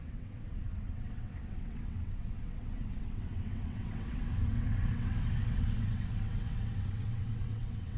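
MAN city bus passing at close range, its engine running with a deep rumble. The rumble grows louder about three and a half to four and a half seconds in and holds there.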